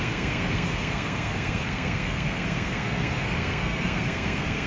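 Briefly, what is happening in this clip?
Bangkok MRT Yellow Line monorail train pulling into the station, a steady rushing noise with a low rumble from its rubber tyres running on the concrete guideway beam.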